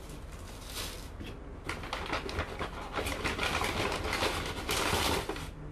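Rustling and crinkling of paper and plastic takeout food packaging as the items are unwrapped and handled, in irregular bursts from about half a second in until near the end.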